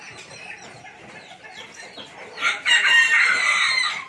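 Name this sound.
rooster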